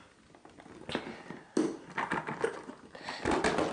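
Hard plastic clamshell of an LOL Pearl Surprise toy being prised open by hand: scattered plastic clicks and knocks with handling rustle, and a quick run of clicks near the end as the shell comes apart.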